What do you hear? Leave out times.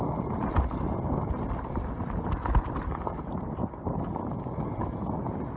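YT Capra enduro mountain bike descending a dirt trail at speed: a steady rush of tyre and air noise on the microphone, broken by frequent knocks and rattles from the bike over bumps.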